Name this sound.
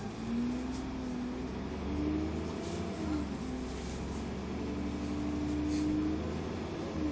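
bus engine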